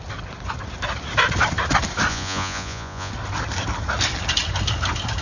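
A dog panting, with scattered clicks and rustles around it.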